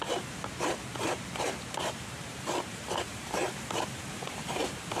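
Coconut meat being grated out of a half shell into a plastic bowl: repeated short rasping strokes, about two to three a second.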